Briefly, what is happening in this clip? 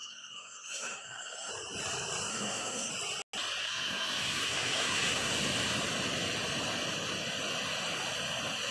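Small waves breaking and washing up a sandy beach.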